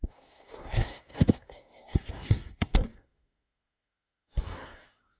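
A close-up series of sharp knocks and rustles for about three seconds, then one short rustle near the end: handling noise from the angler's tackle.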